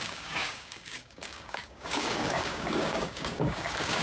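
Paper cards and packaging rustling as they are handled, with a soft knock about three and a half seconds in.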